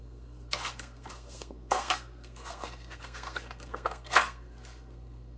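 A paper instruction sheet rustling and crinkling as it is picked up and handled, in several short bursts, the loudest about four seconds in.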